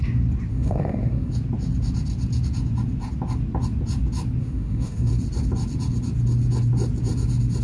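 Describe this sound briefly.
Pencil scratching on paper, faint, as a drawing is shaded in quick back-and-forth strokes.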